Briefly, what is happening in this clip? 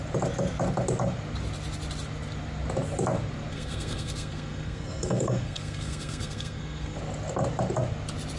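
Small clicks and scrapes of smartphone parts and a small hand tool being handled during reassembly, over a low steady hum.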